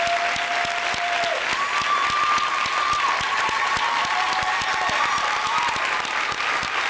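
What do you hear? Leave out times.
Large audience applauding steadily, with several long held cheers sounding over the clapping.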